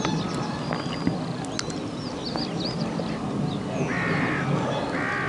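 A crow cawing twice, about three and a half and four and a half seconds in, with faint small-bird chirps earlier. A single sharp click, the loudest sound, comes just under one and a half seconds in.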